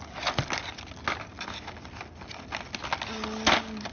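Clear plastic blister packaging crinkling, with irregular sharp clicks and crackles as it is handled and pulled apart. A brief low steady tone comes about three and a half seconds in.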